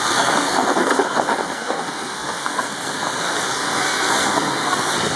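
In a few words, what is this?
wind and rain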